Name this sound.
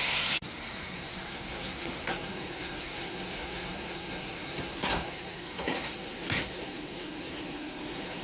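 frying food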